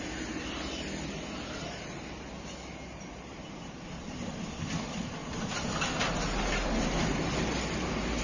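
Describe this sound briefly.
Road traffic passing close by.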